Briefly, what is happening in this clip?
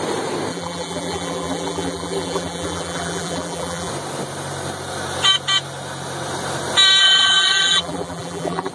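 The engine and propeller of a high-wing light aircraft run steadily at low power on the landing approach, heard from inside the cabin.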